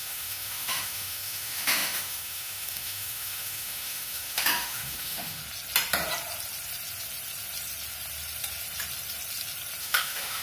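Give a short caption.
Sliced onions and tomatoes sizzling gently in oil in a steel pot on low heat, a steady frying hiss. A few short, sharp clinks and knocks come now and then over it.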